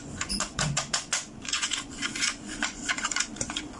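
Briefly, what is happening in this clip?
Pink plastic toy camera being handled and worked: a run of small hard-plastic clicks and taps.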